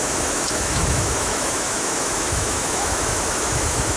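Steady outdoor background hiss with uneven low rumbles of wind on the microphone.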